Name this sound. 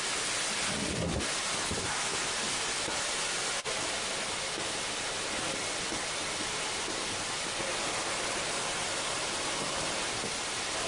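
vacuum cleaner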